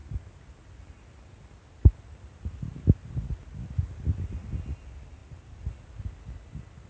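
Low, irregular thumps and rumble of handling noise from a hand-held phone, with a sharp knock about two seconds in, another a second later, then a run of softer bumps.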